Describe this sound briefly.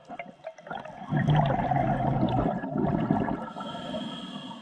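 Scuba diver breathing through a regulator underwater.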